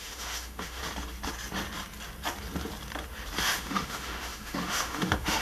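Hands scraping and rubbing on a cardboard box while working its lid loose: faint scratchy rustling with small knocks, a little louder about three and a half seconds in and again near the end.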